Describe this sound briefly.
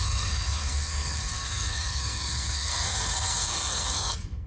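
Aerosol can of CRC Heavy Duty Degreaser spraying through its straw nozzle onto a lathe compound slide: a steady hiss in three long stretches with two short breaks between them.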